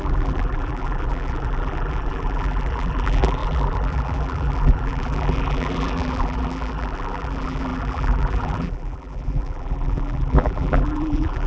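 Car traffic passing on a city street, with low wind rumble on the microphone of a moving rider. A passing vehicle swells and fades in the middle, and the sound thins suddenly about eight and a half seconds in.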